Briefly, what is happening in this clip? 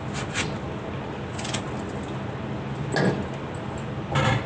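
Knife cutting the soft inner flesh off pieces of bottle gourd.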